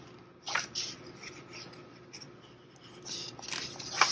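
A paper page of a picture book being turned by hand. There is a short rustle about a second in, then a longer rustle of the page near the end with a crisp flick as it turns over.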